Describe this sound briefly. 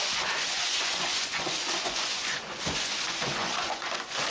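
A dog scuffling with a balloon.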